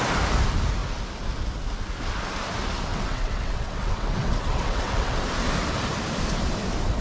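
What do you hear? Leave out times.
Sea waves surging and washing in against the shore, swelling up several times, with a steady low rumble of wind buffeting the microphone.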